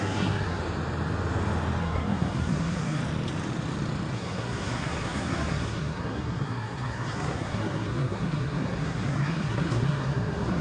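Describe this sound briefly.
Road traffic: motor vehicles running and passing.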